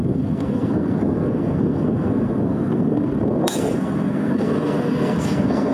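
Steady low roar of a blacksmith's forge running, with one sharp metallic clink about three and a half seconds in.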